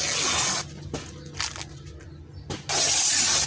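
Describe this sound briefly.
White cloth being ripped apart in several tears.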